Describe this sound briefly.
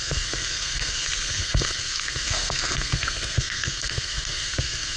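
Rain falling on water as a steady hiss, with many sharp taps and knocks of wood and bamboo against a wooden dugout canoe.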